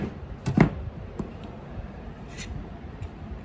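Two sharp knocks about two-thirds of a second apart, then a few lighter clicks and a short rustle: small tools and parts being handled and set down on a workbench.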